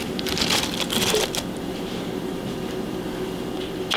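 Halved cherry tomatoes tipped from a glass bowl onto baby spinach leaves: a few light taps and rustles in the first second and a half, then a low steady room hum, with one sharper clack near the end.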